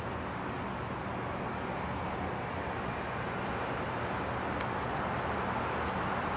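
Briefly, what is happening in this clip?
Steady, low outdoor city rumble at night, slowly getting a little louder.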